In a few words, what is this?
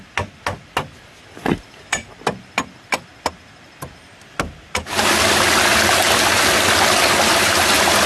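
knocks and rushing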